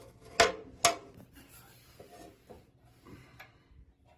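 Wrench working a nut on a garden tractor's steel sleeve-hitch bracket: two sharp metal clinks about half a second apart, then lighter scraping and ticking of the tool on the nut.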